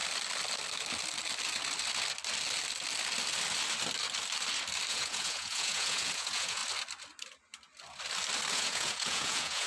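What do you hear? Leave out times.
Metallic foil gift wrap crinkling and tearing as it is pulled off a box by hand.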